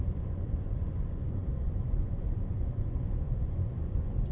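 Steady low rumble of tyre, road and engine noise heard inside a car's cabin as it moves slowly in heavy expressway traffic.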